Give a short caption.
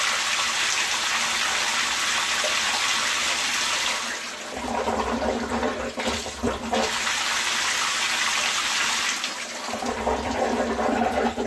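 Flood coolant gushing from a milled aluminium ring of nozzles around a CNC router's end mill and splashing onto the machine bed: a steady rushing hiss of liquid.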